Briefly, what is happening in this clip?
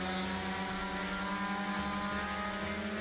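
Quadcopter's electric motors and propellers spinning hard on a test bench: a steady whine that creeps slowly up in pitch as the throttle is pushed higher. The motors are drawing more current than the ammeter can measure.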